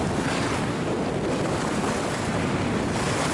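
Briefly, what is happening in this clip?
Wind rushing over the action camera's microphone as a skier runs downhill at about 50 km/h, mixed with the skis hissing over packed snow.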